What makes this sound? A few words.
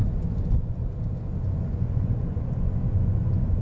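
car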